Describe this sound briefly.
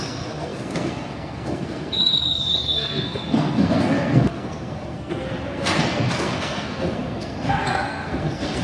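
Ball hockey play: sharp clacks of sticks and the plastic ball striking the floor and boards, with players calling out.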